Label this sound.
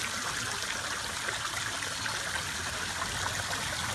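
fountain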